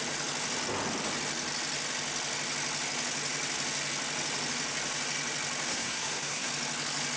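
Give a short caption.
HighTex 74400 industrial triple-feed (walking-foot) flatbed lockstitch sewing machine sewing heavy tent fabric.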